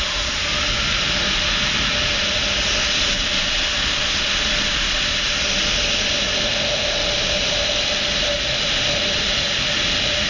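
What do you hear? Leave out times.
Freefall wind rushing loudly and steadily over a helmet camera's microphone, with a faint steady whistle.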